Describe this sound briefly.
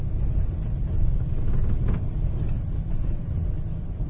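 Steady low rumble of a car on the move, heard from inside the cabin: engine and road noise, with a few faint knocks.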